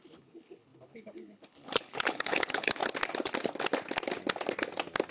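A small group clapping, starting about one and a half seconds in and keeping on, after a couple of seconds of faint murmuring voices.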